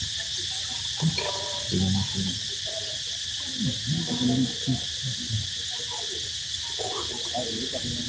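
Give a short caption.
Steady high-pitched insect chorus, faint and unbroken, with scattered soft rustles and small knocks at a low level over it.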